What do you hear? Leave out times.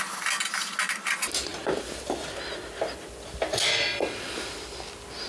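Small screws being taken out of a mixer's panel and handled: scattered light metallic clicks and ticks.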